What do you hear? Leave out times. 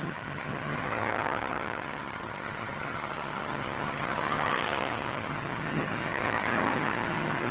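Cars driving past one after another on a town road.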